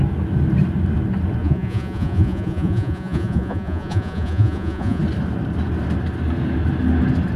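Sleeper train running along the track, a steady low rumble heard from inside the carriage, with a few faint clicks.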